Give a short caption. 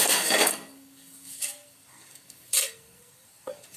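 A metal spoon scraping and knocking against an iron kadhai in short, scattered clicks while semolina is stirred.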